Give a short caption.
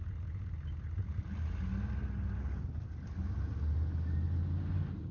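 Diesel engine of an old dump truck running unevenly just after a hard cold start.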